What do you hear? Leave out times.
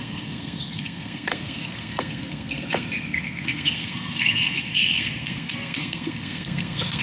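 A small wood fire crackling with scattered sharp snaps, while birds chirp in bursts several times.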